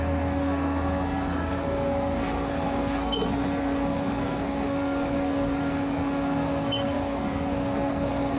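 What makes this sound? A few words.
machinery hum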